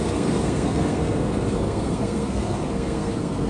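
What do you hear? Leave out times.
Vaporetto waterbus under way: its diesel engine runs steadily under the rush of water and wind.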